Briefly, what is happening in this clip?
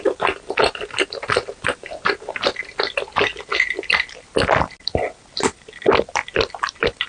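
Close-miked mouth sounds of a person chewing spicy tteokbokki, with rapid wet clicks and smacks.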